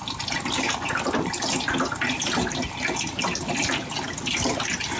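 Water poured from a cup into the top of a plastic Step2 Waterfall Discovery Wall, trickling and splashing down through its funnels and chutes into the basin, with many small drips and splashes. It starts a moment in.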